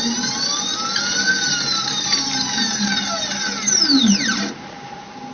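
Stepper motors of a SainSmart 3018 PROVer CNC router jogging the X axis. The whine rises in pitch as the axis speeds up, peaking about one and a half seconds in. It then falls as the axis slows and stops about a second before the end.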